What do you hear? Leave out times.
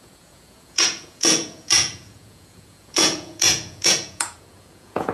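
Hammer blows on metal under the Cockshutt 40's engine, driving a piston up out of its cylinder.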